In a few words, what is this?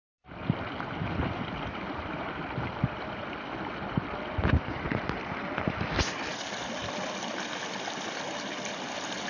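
stream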